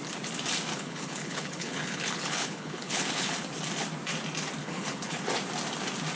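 Blue plastic tarp crinkling and rustling as it is handled and tied by hand, with irregular small crackles.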